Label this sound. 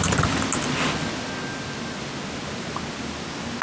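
computer keyboard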